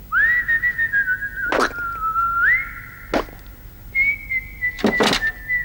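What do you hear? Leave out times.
A whistled tune: three short phrases that each climb in steps.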